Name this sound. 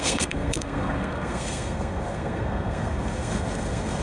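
engine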